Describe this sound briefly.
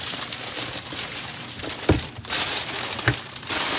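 Clear plastic bag crinkling and rustling as a boxed welder is unwrapped and handled, with a few sharp knocks scattered through.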